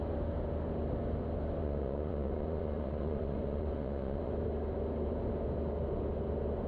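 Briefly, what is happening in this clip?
Motorcycle engine running at road speed, heard with wind and road noise from the rider's seat.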